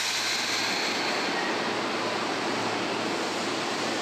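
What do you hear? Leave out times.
Electric commuter trains at a station platform.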